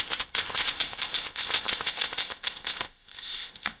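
Rapid typing, about seven sharp key clicks a second, then a short rasping slide and a final click near the end.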